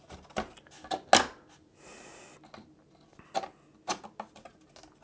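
Irregular light clicks and knocks as a flat assembled box panel is flipped over and set down on a silicone mat, with a brief sliding scrape about two seconds in.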